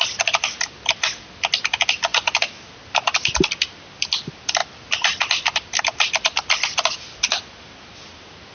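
Typing on a computer keyboard: quick runs of keystrokes with short pauses between them, stopping about seven seconds in.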